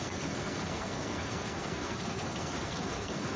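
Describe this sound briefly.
Heidelberg Speedmaster SM52 six-colour sheetfed offset press running, a steady mechanical whir with a rapid, even clicking of the sheet feed.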